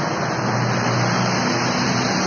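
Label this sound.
traffic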